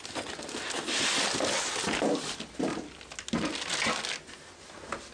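Plastic bag wrapping crinkling and rustling as a steel CPU holder is pulled out of a cardboard box, with irregular handling noise and a few knocks. The loudest bursts come about halfway through and again a little later.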